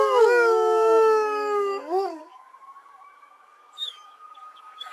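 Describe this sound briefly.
Two Alaskan Malamutes howling together in long, wavering, overlapping howls.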